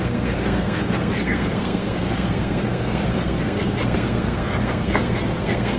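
Pencil graphite scratching on paper in many short, quick strokes, a few each second and irregularly spaced, as hair lines are sketched. The strokes are faint, over a low steady hum.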